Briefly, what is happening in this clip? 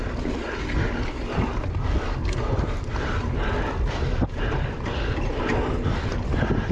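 Wind rushing over the microphone and the rattle of a bicycle ridden at speed on rough ground, with frequent small knocks.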